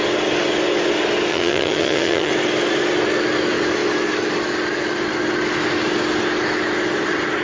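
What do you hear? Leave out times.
Heng Long 1/16 Challenger 2 RC tank driving: its built-in sound unit plays a steady simulated tank engine note over the noise of its geared electric drive and metal tracks.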